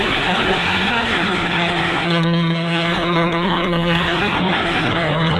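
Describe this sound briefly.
Motor and propeller of a radio-controlled model aircraft, heard from a camera riding on the plane, running loud under a steady rush of noise.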